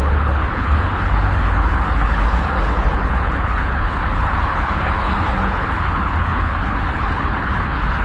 Südviertel, Essen, Deutschland - essen, A40, city highway tunnel
At the highway A40 that runs though the city and here into a tunnel. The sound of traffic passing by on a mild windy and sunny spring evening.
An der Autobagn A 40 die durch die Stadt und hier in einen Tunnel führt. Der Klang des vorbeirauschenden Verkehrs an einem leicht windigem, sonnigem Frühlingsabend.
Projekt - Stadtklang//: Hörorte - topographic field recordings and social ambiences
Germany, 12 April